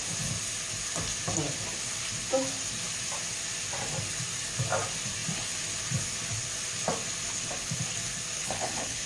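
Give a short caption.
Soffritto with carrot and meat frying steadily in a stainless steel pan, a constant sizzle. Over it come a few short knocks of a knife on a wooden cutting board as sausage is cut into pieces.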